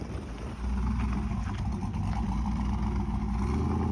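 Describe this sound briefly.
Lifted Chevrolet Silverado's cammed V8 running through a Borla XR1 exhaust, revving and pulling away, its pitch climbing steadily as it accelerates past.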